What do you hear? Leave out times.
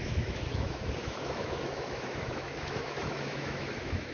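Small waves washing up on a sandy beach, with wind rumbling on the microphone.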